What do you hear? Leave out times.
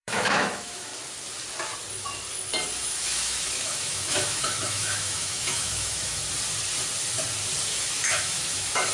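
Flat beans sizzling in a hot metal kadai while a metal spatula stirs them.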